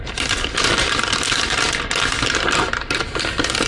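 Crinkly packaging being handled and opened by hand to get at a small skein of yarn: a run of irregular sharp crackles and clicks.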